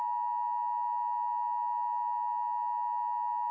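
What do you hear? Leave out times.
Emergency Alert System SAME data tones: six buzzing bursts.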